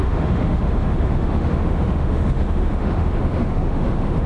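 Steady road and engine noise heard from inside a moving car cabin at freeway speed, mostly a low, even rumble.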